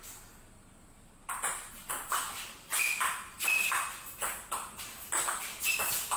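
Table tennis rally: the ball clicking off the bats and bouncing on the table in a quick back-and-forth, about two to three sharp taps a second, beginning about one and a half seconds in.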